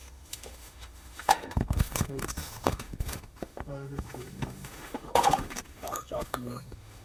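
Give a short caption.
Indistinct voices under a car, mixed with sharp metallic clinks and knocks of tools and parts, and handling noise as the camera is picked up and moved.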